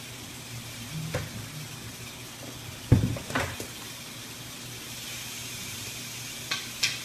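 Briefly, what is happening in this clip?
Scattered knocks and clatters of a metal snake hook and a plastic tub being handled on a hard floor while a large snake is worked out of the tub.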